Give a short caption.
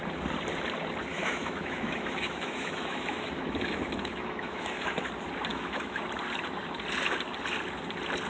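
Water lapping and splashing along a small sailboat's hull under sail, with wind gusting over the microphone.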